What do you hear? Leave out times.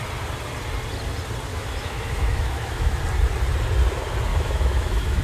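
Wind buffeting the microphone in uneven low gusts, over a faint steady background hiss of engine noise.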